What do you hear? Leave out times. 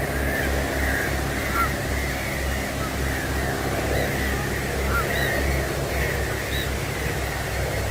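Outdoor ambience of many birds calling, a continuous chatter of short chirping notes with a few brief rising whistles, over a steady low hum.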